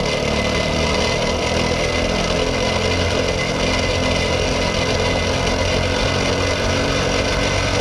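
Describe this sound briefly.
Briggs & Stratton LO206 single-cylinder four-stroke kart engine running, heard onboard the kart.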